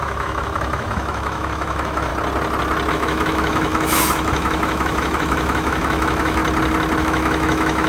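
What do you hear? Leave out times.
International DuraStar 4300 diesel engine idling steadily with a rapid diesel clatter.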